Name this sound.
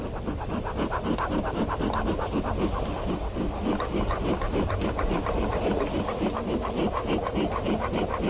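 bellows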